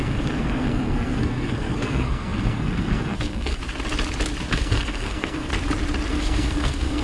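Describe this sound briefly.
Mountain bike rolling fast down a dirt forest trail. There is a continuous low rumble of tyres and air on the camera, with frequent short rattles and clicks from the bike over the rough ground.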